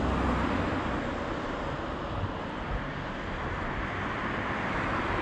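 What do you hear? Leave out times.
Road traffic: cars passing one after another, each swelling up and fading away over a steady background of traffic noise.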